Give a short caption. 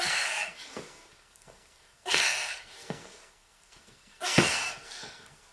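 A woman breathing hard.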